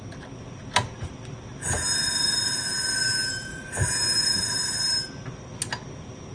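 Spindle motor of an IBM XT 5160's 10 MB hard drive, cover off, being spun by hand to kickstart it: twice a click followed by a high whine of a second or so as the motor is driven but does not catch, with a few lighter clicks between.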